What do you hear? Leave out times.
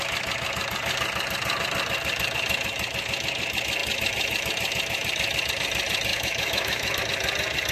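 Engine running steadily at idle with a rapid, even beat.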